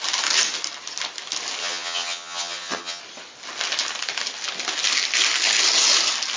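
Gift wrapping paper being torn and crumpled: continuous crinkling and rustling broken by many sharp rips.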